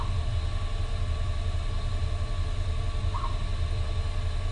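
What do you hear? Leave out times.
Optimum CNC lathe running steadily while threading.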